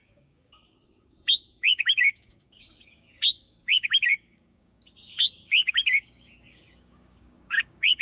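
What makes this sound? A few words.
bulbul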